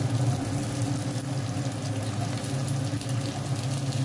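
Oil sizzling and crackling in a non-stick kadai of frying chopped garlic, ginger and green chillies as cubed onion is tipped in, over a steady low hum.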